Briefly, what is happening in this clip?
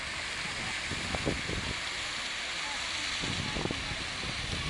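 Steady hiss and splash of a park fountain's water jets, with faint voices in the background.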